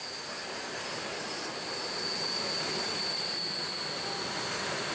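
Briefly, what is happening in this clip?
Two train horn blasts.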